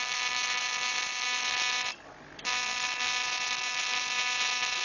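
Steady electric buzz with a hiss, like a small motorised tool running; it cuts out for about half a second twice, about two seconds in and again at the very end.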